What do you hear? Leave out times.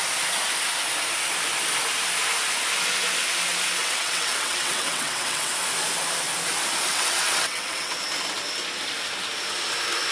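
OO-gauge model trains running on the layout: the steady hum of their small electric motors and the rolling of wheels on the track.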